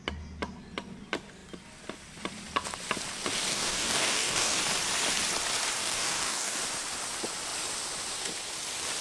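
A few light chopping knocks, then, from about two and a half seconds in, a louder steady crackling rustle of a bundle of cut branches dragged over leaf litter.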